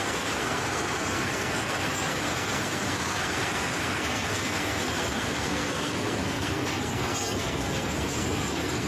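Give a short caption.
Freight train of covered bogie wagons rolling past on the rails: a steady rumble of wheels and running gear on the track.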